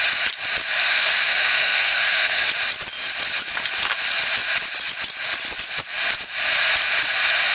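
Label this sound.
welder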